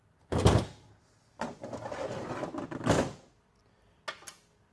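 A TH350 automatic transmission's metal valve body is handled on a sheet-metal workbench: a loud metallic clunk as it is set down about half a second in, a stretch of scraping and sliding metal, then two light clicks near the end.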